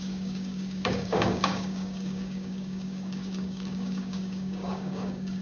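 Oat pancake sizzling and crackling as it fries in butter in a nonstick frying pan, with a metal spoon scraping and pressing against the pan for a moment about half a second in. A steady low hum runs underneath.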